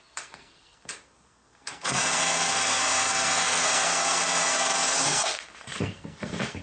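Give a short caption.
Cordless drill drilling into wooden boards.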